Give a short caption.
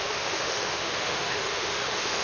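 Steady, even hiss of water.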